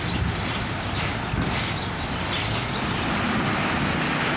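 Street traffic on wet roads, a steady hiss of tyres and passing cars, with a single thump about a second in. It gets slightly louder toward the end.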